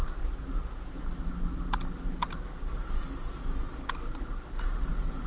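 Computer mouse clicking, about six separate sharp clicks at irregular intervals, two of them close together about two seconds in, over a steady low hum.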